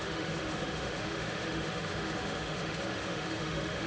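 Steady fan-like hum with a faint, irregular high crackle of no-clean flux paste sizzling under the soldering iron tip as it is dragged across the QFN chip's pads to tin them.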